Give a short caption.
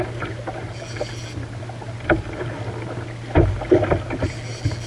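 Water sloshing and slapping against a fishing kayak's hull, with irregular knocks and taps from the kayak and gear, over a steady low hum.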